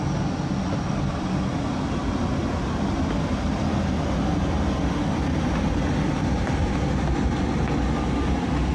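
Steady low rumbling background noise with a continuous hiss, with a few faint taps here and there.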